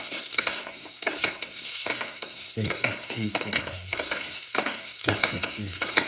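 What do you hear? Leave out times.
Sliced shallots with mustard and fenugreek seeds frying in hot oil in a metal pan: a steady sizzle full of quick little crackles, stirred with a spatula.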